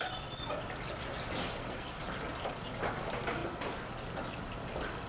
Osaka, Nanba district, Hozenji Yokocho Alley - manual water pump
visitors of the nearby shrine pumping water from a manual water pump into buckets in order to splash a statue of a saint.
泉北郡 (Senboku District), 近畿 (Kinki Region), 日本 (Japan), 31 March 2013, 14:00